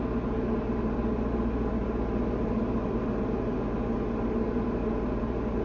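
Diamond DA40 single-engine airplane's engine and propeller running steadily on final approach, heard from inside the cockpit as an even drone.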